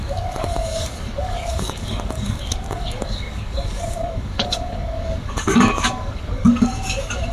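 A bird giving a short call over and over, about two a second, in the background. Two louder, brief sounds cut in about five and a half and six and a half seconds in.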